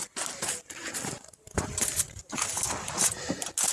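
Footsteps crunching on packed, half-melted snow, a step about every half second as someone walks away, the last step near the end the loudest.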